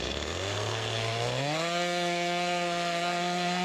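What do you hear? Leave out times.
Two-stroke Stihl chainsaw cutting through a white pine log.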